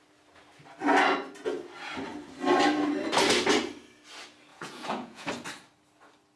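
A wooden birdhouse and its roof being handled and worked on at a workbench: a run of scraping, knocking bursts from about a half to six seconds in.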